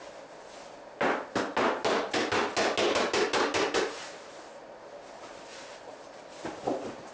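A rapid series of about fifteen sharp knocks, about five a second for roughly three seconds, then two softer knocks near the end.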